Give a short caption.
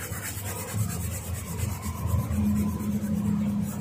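A colour pencil shading across paper: a faint, uneven scratching.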